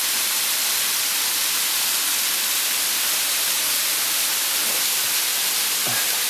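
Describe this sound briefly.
A waterfall rushing in a steady, unbroken hiss.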